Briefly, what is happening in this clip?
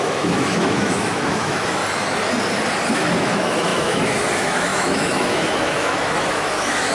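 1/10-scale two-wheel-drive electric off-road RC buggies racing on an indoor carpet track: a steady din of small motors, gears and tyres, with high motor whines that rise and fall as the cars speed up and slow down.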